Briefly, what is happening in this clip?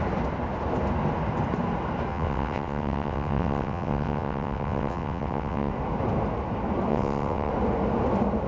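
Steady running noise heard inside a moving Aoimori Railway electric train: the rumble of wheels on rail and the car's motion.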